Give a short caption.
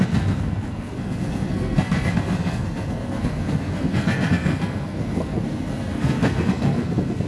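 Double-stack intermodal freight cars rolling past with a steady low rumble.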